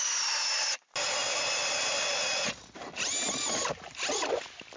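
Cordless drill spinning an ice auger, boring a hole through lake ice: a loud, steady, high motor whine. It cuts off sharply about a second in, runs again until near three seconds, then comes back briefly, rising and then falling in pitch.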